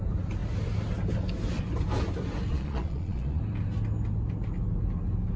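Steady low hum and rumble inside a moving cable car cabin, with a few faint clicks.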